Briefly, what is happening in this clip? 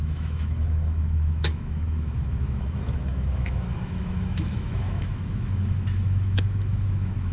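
Low steady rumble.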